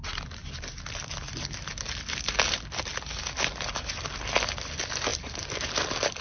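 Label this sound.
paper wrapper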